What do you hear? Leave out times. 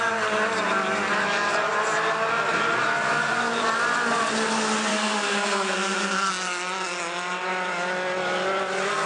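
Several small-engined touring cars of up to 1600 cc racing on a dirt autocross track, their engines revving up and down through the corners with several engine notes overlapping.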